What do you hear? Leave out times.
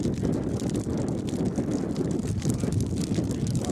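Steady wind noise on the microphone over a large open bonfire burning, with people talking indistinctly.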